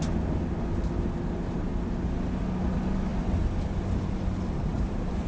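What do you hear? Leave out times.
BMW E36 325i's 2.5-litre straight-six heard from inside the cabin under hard acceleration on track, its pitch climbing steadily.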